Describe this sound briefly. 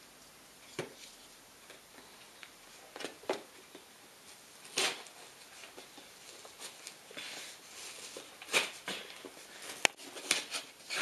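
Knife stabbing and cutting into a cardboard toy box.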